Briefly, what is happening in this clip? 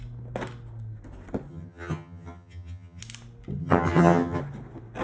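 Utility knife cutting the seal tape on a cardboard camera box, with scattered light clicks and taps, over a steady low hum.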